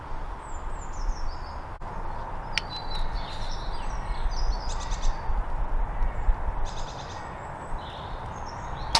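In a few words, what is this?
air rifle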